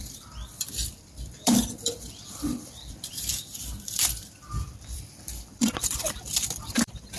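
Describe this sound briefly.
Lumps of freshly made wood charcoal being handled and dropped into a plastic bucket.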